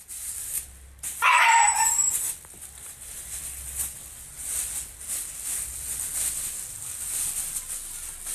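Thin plastic bag crinkling and rustling as it is handled, in small irregular crackles. About a second in, one loud, short pitched cry or bark cuts through.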